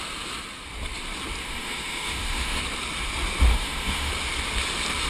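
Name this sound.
river rapids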